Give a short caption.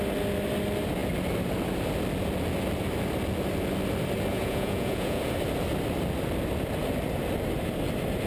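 March 83S Sports 2000 race car's Ford 2.0-litre four-cylinder engine running hard, heard onboard from the open cockpit with heavy wind noise.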